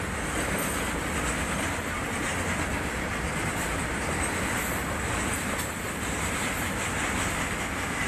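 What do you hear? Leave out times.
A long goods train of covered wagons rolling past: a steady rumble and clatter of wheels over the rails, with a thin high wheel squeal at times.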